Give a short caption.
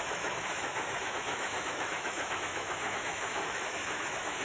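Steam locomotives working a train: a steady hiss and chuff of steam exhaust.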